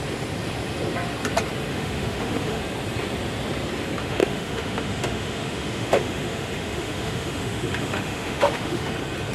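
Small sharp clicks and taps, scattered and irregular, as a line-tester screwdriver pries at the seam of a CNC controller's case to open it. The clicks sit over steady background noise.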